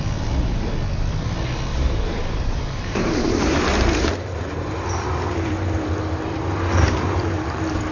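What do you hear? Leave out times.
Side-by-side off-road vehicle's engine running hard on a dirt track.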